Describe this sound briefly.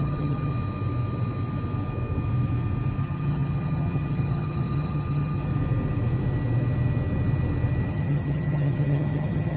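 Helicopter engine and rotor running, heard from inside the cabin.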